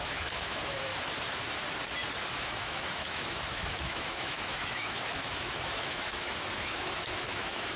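A steady, rain-like hiss with scattered small clicks and ticks.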